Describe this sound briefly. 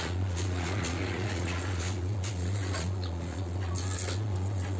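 Two people chewing pizza close to the microphone: soft wet mouth sounds and many small irregular clicks, over a steady low hum.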